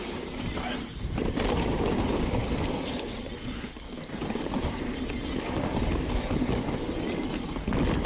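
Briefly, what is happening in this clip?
Specialized Stumpjumper Evo mountain bike rolling fast down a rough dirt trail: a continuous rumble and rattle of the tyres and bike over the bumps.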